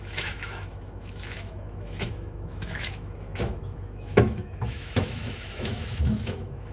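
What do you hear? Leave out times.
Irregular clicks and knocks of cabbage leaves being handled and cut on a wooden cutting board.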